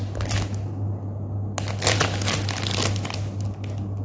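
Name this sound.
plastic wrap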